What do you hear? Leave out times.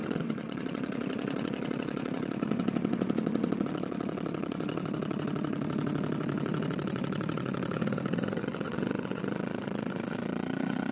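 Large radio-controlled airplane's engine running.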